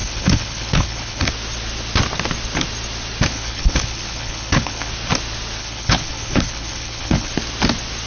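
Footsteps walking away: irregular sharp steps, roughly one to two a second, over a faint steady hum.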